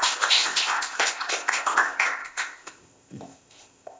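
Applause from a small group of people clapping, lasting about two and a half seconds and then dying away.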